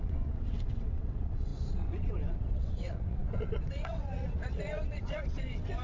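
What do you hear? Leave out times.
Steady low rumble of a car on the move, heard from inside the cabin, with faint voices in the car.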